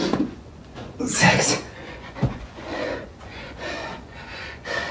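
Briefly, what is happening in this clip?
A man breathing hard and panting mid-burpee, worn out from exertion.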